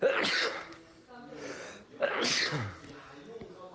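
A person sneezing twice, about two seconds apart, each a loud sudden burst.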